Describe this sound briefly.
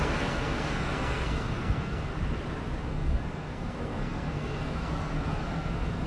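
City road traffic.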